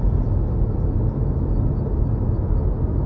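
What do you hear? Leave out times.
Steady low road rumble heard inside an electric car's cabin at highway speed: tyre and road noise with no engine note.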